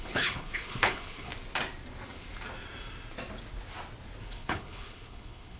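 Handling noise: a handful of light knocks and rustles and one brief squeak, over a low steady hum.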